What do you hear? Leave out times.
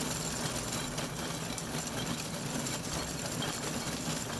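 Metal wire shopping cart rolling over street pavement: a dense, continuous rattle of its frame and casters.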